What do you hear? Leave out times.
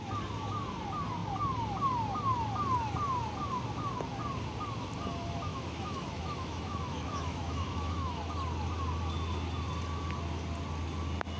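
Emergency vehicle siren on the traffic below.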